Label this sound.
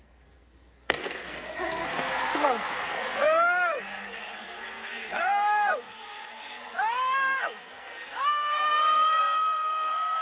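cheering crowd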